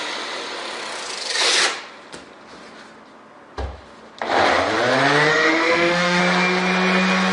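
Random orbital sander running on aluminium sheet, dressing its faces. It stops about one and a half seconds in. There is a click about three and a half seconds in, and the sander starts again shortly after, its pitch rising as the motor spins up and then running steady.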